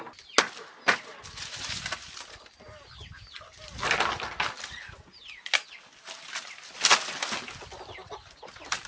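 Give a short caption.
Bamboo poles knocking and clattering against each other and dry palm-leaf thatch rustling as a collapsed chicken coop is pulled apart, in a string of sharp knocks and several longer rustling swells. Chickens cluck in the background.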